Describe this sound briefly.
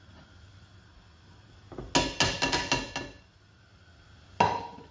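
Ceramic plate clinking and tapping against the rim of an aluminium pressure cooker as spices are shaken off it into the lentils.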